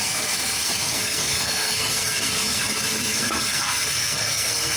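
Steady loud hiss, with a faint knock about three and a half seconds in.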